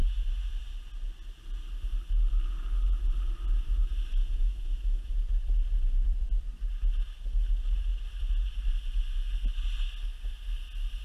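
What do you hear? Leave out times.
Wind rumbling on the microphone of a helmet- or body-mounted camera during a downhill ski run, with the hiss and scrape of skis sliding over packed snow that swells and fades with the turns.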